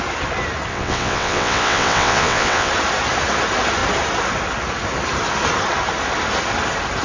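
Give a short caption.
Sea waves washing onto a beach.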